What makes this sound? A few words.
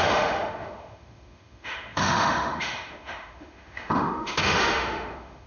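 wood knock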